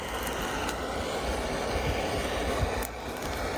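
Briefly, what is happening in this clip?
Handheld propane torch flame burning with a steady rushing hiss as it chars green Manganji peppers in a stainless steel pan.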